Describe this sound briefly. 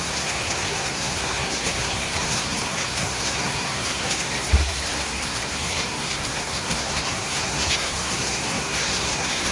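Steady rain falling, an even hiss with no letup.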